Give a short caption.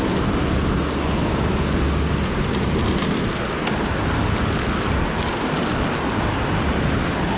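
Road traffic: motor vehicle engines running and passing close by, with a continuous rush of road noise.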